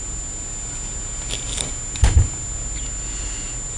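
Desktop computer running at start-up with a steady low hum and a thin steady high whine, a few light clicks, then a heavy double thump a little past halfway, the loudest sound.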